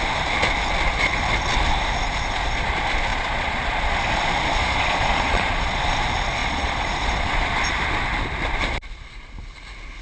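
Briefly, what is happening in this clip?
A snowboard sliding and scraping over packed snow, a steady rushing hiss.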